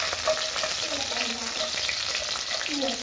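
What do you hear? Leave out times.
Garlic cloves frying with a steady sizzle in a nonstick pot, stirred with chopsticks that click and scrape against the pot.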